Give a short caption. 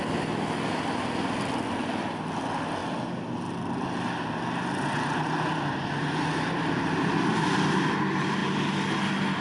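Hovercraft engine running and driving its ducted six-blade propeller in a steady, loud drone, with the engine pitch drifting slightly up and down.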